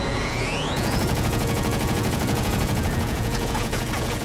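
Fighter jet cannon fire: a rapid, continuous stream of shots starting about half a second in, just after a rising jet whine.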